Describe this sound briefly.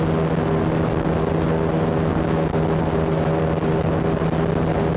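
Airboat's engine and air propeller running at speed.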